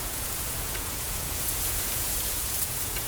Fangyuan Township, Changhua County - The sound of the wind
The sound of the wind, Zoom H6
Changhua County, Taiwan, 4 January, 14:45